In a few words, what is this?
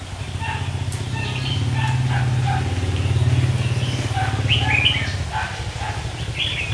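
bulbul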